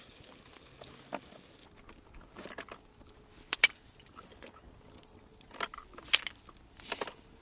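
Wood campfire cooking oysters: a low steady hiss with a few sharp clicks and clacks scattered through, from the crackling fire and from oyster shells knocking as they are picked out of a bamboo steamer.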